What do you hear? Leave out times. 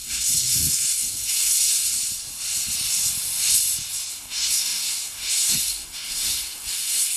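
Kerr Stuart 0-6-2T narrow-gauge steam tank locomotive moving off slowly with its cylinder drain cocks open, steam hissing loudly out at the cylinders and pulsing with each piston stroke.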